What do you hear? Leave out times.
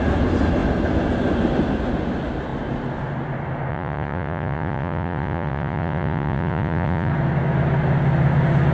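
Freight train passing. The cars rumble and clatter on the rails.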